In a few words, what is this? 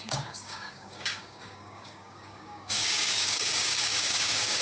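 pouring water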